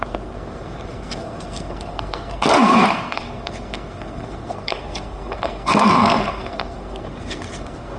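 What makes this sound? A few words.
impact wrench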